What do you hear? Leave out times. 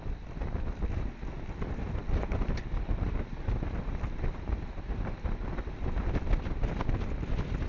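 Wind buffeting the microphone of a camera on a moving road bicycle.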